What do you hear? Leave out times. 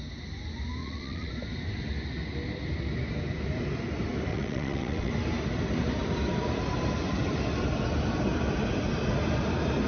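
London Underground S8 Stock Metropolitan line train pulling away from the platform. Its traction motors whine steadily higher in pitch as it accelerates, under rising wheel-on-rail rumble that grows louder as the cars pass close by.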